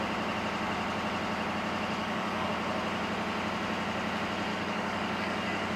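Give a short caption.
Vehicle engine idling steadily, a constant low hum, at an emergency scene where fire and police vehicles stand by.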